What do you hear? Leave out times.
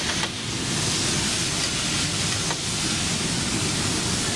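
Steady factory-floor noise: a loud hiss over a low rumble, with a few faint clicks.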